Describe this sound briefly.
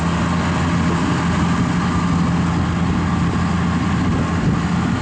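Kubota DC70 rice combine harvester running while it cuts and threshes rice: a steady, loud engine drone with constant higher machine tones from the threshing drive.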